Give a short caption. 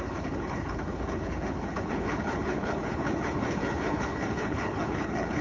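Motor-driven sugarcane juicer running steadily while cane stalks are fed through its crushing rollers, with a faint high whine over the engine noise.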